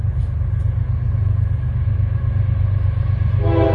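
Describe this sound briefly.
Amtrak passenger train passing close by.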